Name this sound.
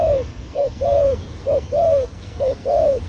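dove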